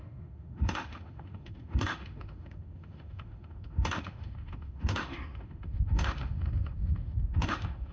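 Yamaha TT-R125LE dirt bike being kick-started over and over: about seven sharp kicks of the kick-start lever, one to two seconds apart, with the engine not catching. The rider blames a choke that keeps falling down.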